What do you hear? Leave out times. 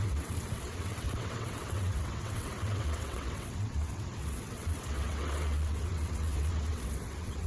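Steady hiss and patter of water falling onto garden plants and soil, with an uneven low rumble on the microphone.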